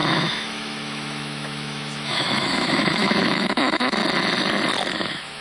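Comic snoring: one snore trails off just after the start, then a longer snore runs from about two to five seconds in, with a quiet held tone between them.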